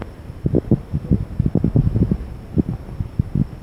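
Irregular, muffled low thumps and rubbing from a handheld phone being moved about, picked up as handling noise on its microphone.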